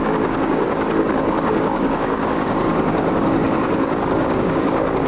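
Bell UH-1H Huey helicopter running on the ground with its main rotor turning: a steady, even mix of turbine and rotor noise from its single T53 turboshaft engine.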